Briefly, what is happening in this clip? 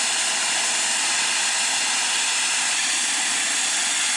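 Eurocopter EC135 T2 helicopter's twin Turbomeca Arrius turboshaft engines running on the ground with the main rotor turning. The sound is loud and steady, with several high tones holding level throughout.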